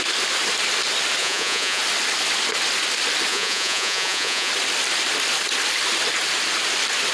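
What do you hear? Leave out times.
Mountain stream running steadily.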